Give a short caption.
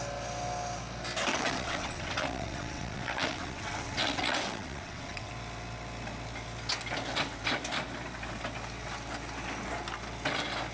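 Crawler excavator's diesel engine running steadily with a steady whine, while the bucket knocks and cracks against logs and brush.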